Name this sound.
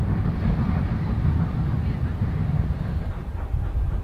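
train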